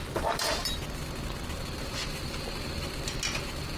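A few light metallic clinks from a wrench and screwdriver being handled and fitted onto a valve rocker's lock nut and adjusting screw, mostly in the first second, then a couple of faint ticks. They come as the valve clearance on the aircraft engine is about to be reset.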